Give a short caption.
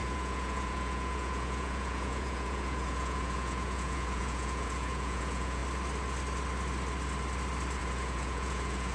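Sewer-cleaning truck's engine and pump running steadily.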